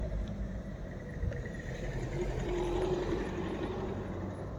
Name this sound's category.
Sound effects > Vehicles